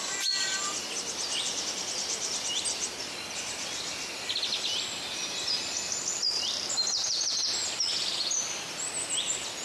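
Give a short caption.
Several songbirds chirping and singing at once, with fast trills standing out now and then, over a faint steady hiss.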